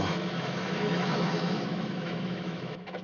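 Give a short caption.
Steady low background hum with even noise.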